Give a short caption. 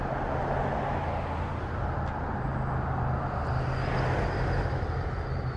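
Motor vehicle engines and road traffic: a steady low engine drone under the noise of passing cars.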